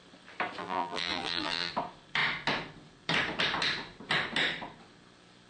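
Irregular knocks and bangs on a wooden stair banister being taken apart, coming in several quick clusters with short pauses between.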